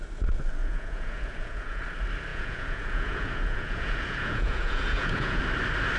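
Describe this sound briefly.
Longboard wheels rolling on asphalt.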